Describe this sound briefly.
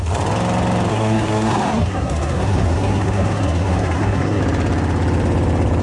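Ford 460 big-block V8 running through open headers, freshly started for the first time after sitting all winter.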